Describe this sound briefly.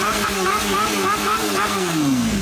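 A Suzuki sport motorcycle's engine being revved while standing still. The pitch first climbs gradually.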